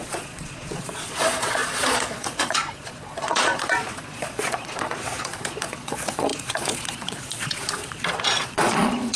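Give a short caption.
Scattered sharp knocks and clinks of outdoor food preparation: small ceramic bowls and utensils set down on metal trays and a knife tapping on a chopping board.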